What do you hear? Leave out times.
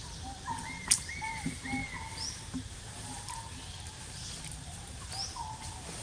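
Forest ambience of birds calling.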